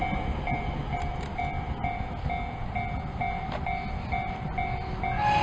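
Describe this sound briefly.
Electric trains passing.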